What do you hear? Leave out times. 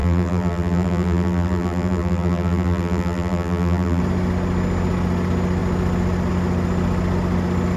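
GO Transit MP40PH-3C diesel locomotive idling: a loud, steady low engine hum with a deeper throb underneath.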